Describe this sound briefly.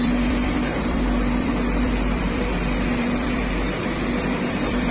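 Steady hum of PCB processing machinery, with a low tone that pulses on and off.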